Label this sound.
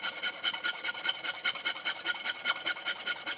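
hand saw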